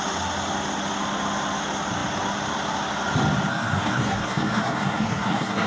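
Diesel engine of a Volvo A45 articulated dump truck running steadily while the hydraulic rams raise the loaded body to tip. About three seconds in, a deeper, rougher rumble joins as the earth and rock start to pour off the back.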